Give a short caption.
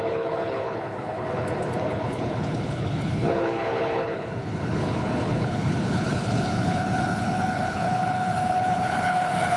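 Freight train rolling past with a steady rumble and clatter of wheels on rail.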